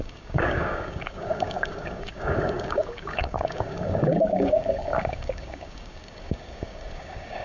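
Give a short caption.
Muffled underwater gurgling and water movement picked up by a submerged camera, swelling and fading, with scattered sharp clicks and knocks.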